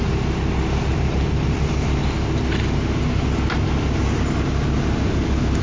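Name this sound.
ambient noise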